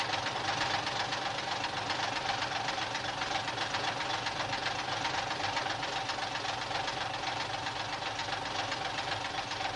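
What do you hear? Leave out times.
Bus engine idling steadily with a dense, rapid clatter.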